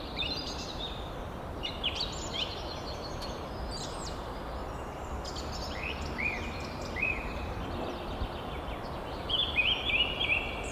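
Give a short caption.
Wild birds chirping and singing in short phrases of high notes, one phrase of quick repeated notes coming back several times, over a steady low background noise.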